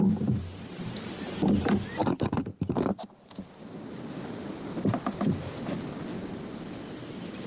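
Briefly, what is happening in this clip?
Steady high buzz of insects, with a few dull knocks and bumps from rod and gear being handled on a plastic kayak.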